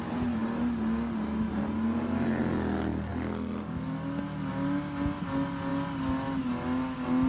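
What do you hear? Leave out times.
A car engine held at high revs during a burnout, its pitch wavering up and down with the throttle, over the steady hiss and squeal of spinning tyres.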